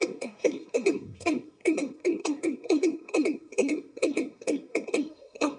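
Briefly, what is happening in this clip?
Male watercock calling.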